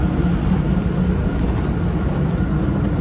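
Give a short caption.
Electric PCC streetcar running past close by and drawing up to the stop.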